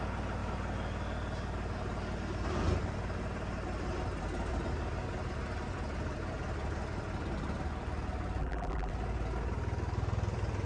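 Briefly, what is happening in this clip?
Diesel tractor engine running steadily.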